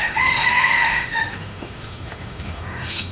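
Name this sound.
rooster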